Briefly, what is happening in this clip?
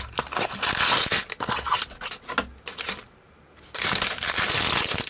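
Small plastic minifigure parts clicking and snapping together in scattered single clicks.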